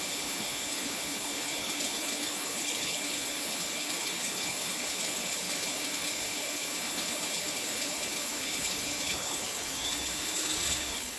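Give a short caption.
Electric drill with a small steel-cutting twist bit boring through a steel wheel bolt, finishing a cross-hole for a retaining pin. The motor runs at a steady whine.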